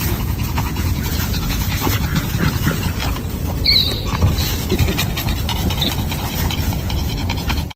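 Puppies playing and tussling, quiet scuffling sounds with a brief high squeak about three and a half seconds in; the sound cuts off abruptly just before the end.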